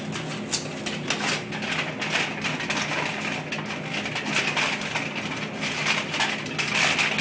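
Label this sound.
aluminium foil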